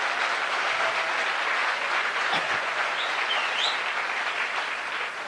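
Audience applauding: a steady, dense clatter of many hands clapping that eases off slightly near the end.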